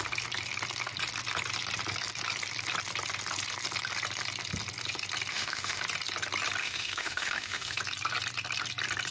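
Meat-filled wontons deep-frying in hot vegetable oil: a steady, dense sizzle full of small crackles, over a low steady hum.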